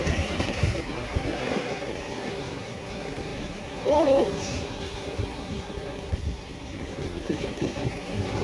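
Sea surf washing against a rocky shore, with wind buffeting the microphone in low rumbling gusts. About three and a half seconds in, a brief pitched sound rises and falls for under a second, the loudest moment.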